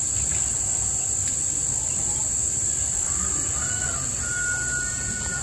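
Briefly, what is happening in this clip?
Steady high-pitched drone of an insect chorus.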